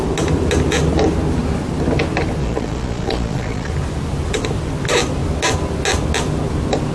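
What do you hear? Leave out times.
Irregular sharp clicks and taps of hand tools on an overhead line's connection as a lineman works at the top of the pole, repairing a bad contact.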